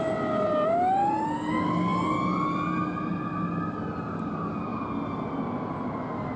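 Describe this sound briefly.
Fire engine running under emergency with two sirens together.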